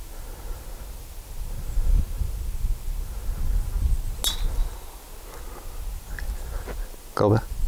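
Golf club striking a ball off the tee: a single sharp, ringing click about halfway through, followed near the end by a brief exclamation from a person.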